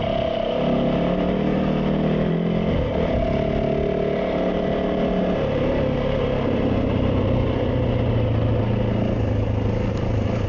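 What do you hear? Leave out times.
Yamaha dirt bike's single-cylinder engine running as the bike is ridden along a dirt trail, its pitch rising and falling in steps with throttle and gear changes.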